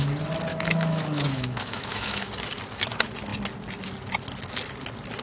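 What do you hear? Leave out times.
A person chewing a big, soggy cheeseburger with wet, smacking mouth clicks throughout.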